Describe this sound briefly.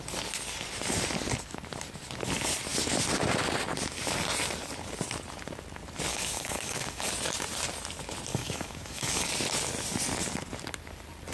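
Cotton thread for eyebrow threading being handled and pulled taut close to the microphone: irregular rustling and crinkling with scattered sharp ticks.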